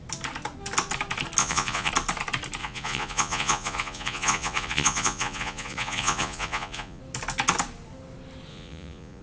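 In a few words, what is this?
computer keyboard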